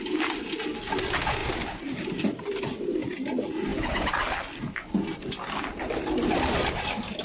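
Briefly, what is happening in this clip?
A flock of domestic pigeons cooing without pause, many birds overlapping in a low, wavering chorus.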